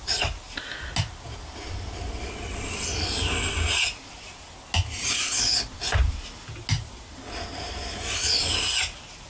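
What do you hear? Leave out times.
Knife blade being pushed across a white corundum whetstone in repeated sharpening strokes.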